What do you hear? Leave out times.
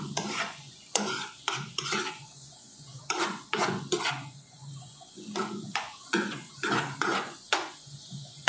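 Metal spoon scraping and knocking against a non-stick frying pan in quick, irregular strokes while stir-frying chayote and egg, with a steady sizzle from the pan underneath.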